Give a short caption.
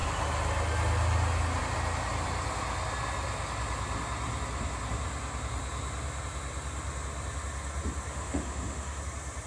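Diesel railcar engine (red JR West KiHa 40-series) running with a loud, deep drone and a faint whine that rises and falls.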